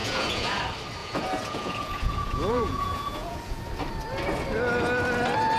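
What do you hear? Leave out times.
Mine-train roller coaster cars running along the track, heard from on board.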